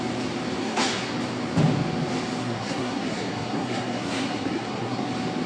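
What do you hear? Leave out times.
Steady machine hum of kitchen ventilation.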